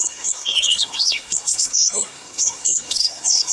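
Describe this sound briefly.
White-eye (pleci) singing: fast strings of high, thin chirps and twittering warbles in long bursts, broken by a few short pauses.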